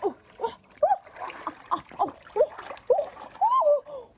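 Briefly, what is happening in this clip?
A young animal calling over and over in short squeaky chirps that bend up and down in pitch.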